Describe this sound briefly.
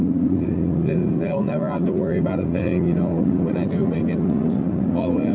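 Car engine and road noise heard from inside the moving car's cabin, a steady low hum under talk.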